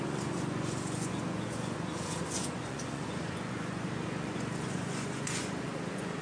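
Small wood fire burning in a BioCore rocket stove: a steady rushing noise over a low hum, with a few short hissing crackles.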